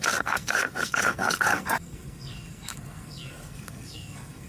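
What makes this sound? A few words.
grinding stone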